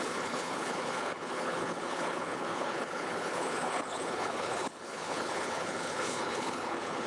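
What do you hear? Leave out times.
Liebherr R 954 B demolition excavator at work.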